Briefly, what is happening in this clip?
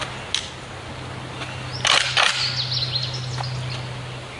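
G-Force Arms AR-style semi-automatic 12-gauge shotgun firing.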